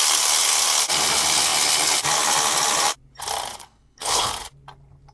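Cordless ratchet spinning out the CV axle's flange bolts at the transmission: one run of about three seconds, then two short bursts. A few light clicks near the end.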